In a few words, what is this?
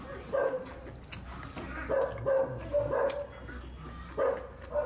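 dog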